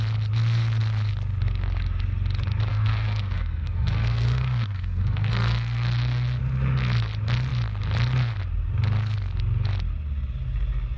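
Quad bike (ATV) engine running, its pitch rising and falling with the throttle, under repeated bursts of rustling, scraping noise.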